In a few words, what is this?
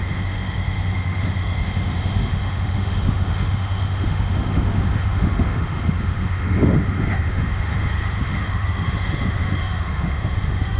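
dump truck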